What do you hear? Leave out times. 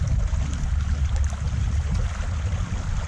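River current flowing around a drifting aluminum boat, with a strong low rumble that rises and falls.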